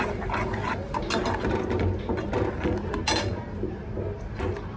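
Metal spatula scraping and knocking against a steel pot while thick tomato masala is stirred and fried, with one sharper clank a little past three seconds in.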